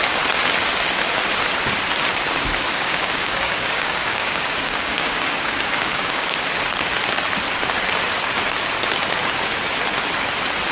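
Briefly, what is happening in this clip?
Steady rain falling: an even hiss with scattered, sharper single drops tapping out now and then.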